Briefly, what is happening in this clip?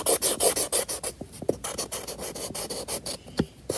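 Felt-tip marker scribbling rapidly back and forth on paper while colouring in a large area.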